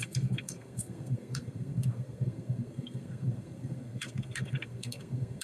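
Irregular small plastic clicks and handling noise as the plastic holder is worked off a 7 mm laptop hard drive, its tabs popping out of the drive's screw holes.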